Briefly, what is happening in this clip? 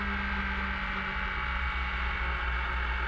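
Motorcycle engine running while riding.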